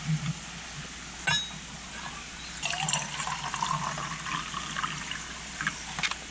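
Water poured from a plastic bottle into a stainless steel mug sitting on a canister gas stove, a trickling pour lasting about three seconds from around three seconds in. Before it, a single sharp knock about one and a half seconds in is the loudest sound.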